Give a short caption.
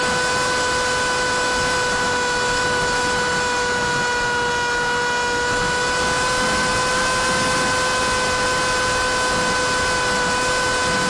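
Brushless outrunner motor (Sunnysky 2204 2300kv) spinning a 6045 propeller at a nearly constant throttle, recorded by a camera strapped to the wing. It makes a loud, steady-pitched whine with a steady hiss underneath.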